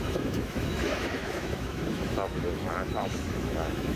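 Outdoor city street noise: a steady rumble of vehicle traffic with wind buffeting the microphone, and a faint voice near the end.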